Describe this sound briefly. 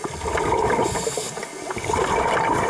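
Scuba diver breathing through a regulator underwater.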